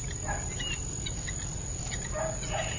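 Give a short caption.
Insects calling in one continuous high-pitched drone. A few short bird calls come through faintly now and then.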